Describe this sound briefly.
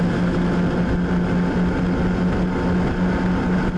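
Riva Aquarama Lamborghini's Lamborghini V12 engines revved in the open engine bay.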